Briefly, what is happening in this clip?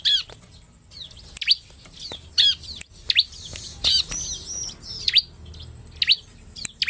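Bar-winged prinia (ciblek) calling: a rapid, irregular stream of sharp, high chirps, many sweeping downward, coming in runs that speed up and slow down.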